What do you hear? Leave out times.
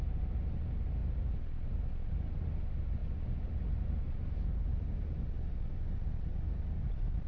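A car's road and engine noise heard from inside the cabin while driving on wet asphalt: a loud, steady low rumble that hardly changes.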